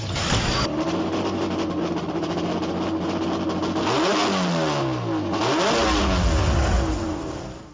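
A car engine that opens with a short whoosh, then holds a steady note. About halfway through it is revved up and down several times, and a deep rumble builds near the end before it fades out.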